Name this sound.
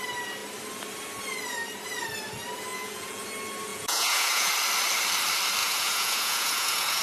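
chainsaw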